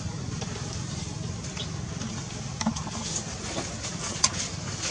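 Steady low outdoor rumble with scattered light clicks and rustles of monkeys moving in dry leaf litter.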